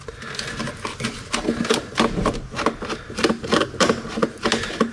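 Hands working loose the plastic air intake ducting and its clips in an engine bay: irregular light clicks, taps and knocks of plastic and rubber parts being handled.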